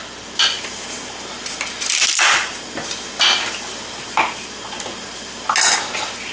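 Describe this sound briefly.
Chef's knife chopping celery on a wooden cutting board.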